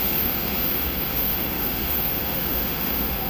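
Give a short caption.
Electric train pulling away.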